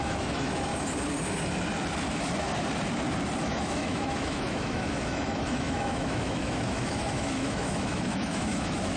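Freight train of autorack cars passing at speed close by: a steady, unbroken rumble and rattle of steel wheels rolling on the rails.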